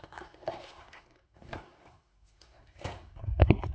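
Handling noise: a string of small knocks and clinks, with a louder cluster of thumps near the end.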